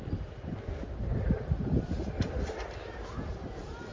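Wind buffeting the microphone as an uneven low rumble, with a light knock of lumber about two and a half seconds in as the wooden deck frame is lowered onto its beams.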